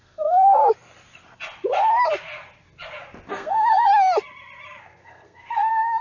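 A canine whining: four separate whimpering calls, each rising and then falling in pitch, spaced about one and a half to two seconds apart.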